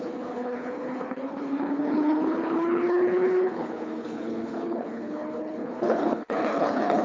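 Several endurance racing motorcycle engines running hard, their pitch slowly climbing as they accelerate. The sound shifts abruptly twice, about halfway and near the end.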